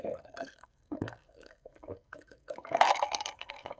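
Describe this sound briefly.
Drinking water in gulps from a large glass mug: a run of small swallowing and liquid sounds.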